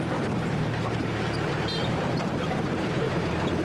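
Engine and road noise heard from inside a moving vehicle, a steady low hum under a wash of wind on the microphone. A brief high tone sounds about two seconds in.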